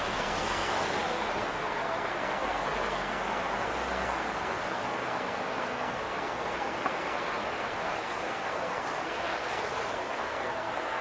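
Steady city street traffic noise: a constant wash of passing cars and tyres, with a low engine hum that fades out about four and a half seconds in.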